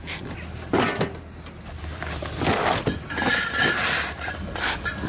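Cardboard boxes of supplies being lifted, shifted and set down on a boat deck: irregular knocks, bumps and scuffs over a steady low hum.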